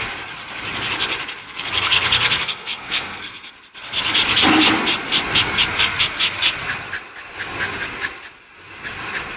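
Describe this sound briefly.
Colouring strokes on paper: a dry, scratchy rubbing in several bursts separated by short pauses.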